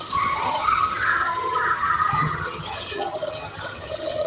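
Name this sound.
frying food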